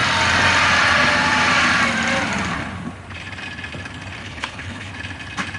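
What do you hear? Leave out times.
Farm tractor engine running as it hauls a cart loaded with rice sacks.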